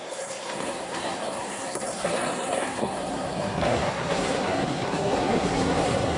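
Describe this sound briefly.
A long train of autorack freight cars rolling past at speed, its steel wheels rumbling steadily on the rails.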